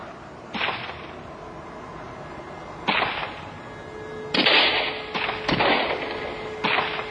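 Gunshots fired singly at uneven intervals, about six in all, each a sharp crack with a short echoing tail.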